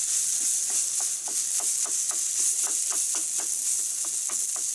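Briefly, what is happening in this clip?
Fried rice sizzling in a stone-coated nonstick frying pan over a gas flame while a wooden spatula stirs and scrapes it, with quick repeated scraping strokes over a steady frying hiss.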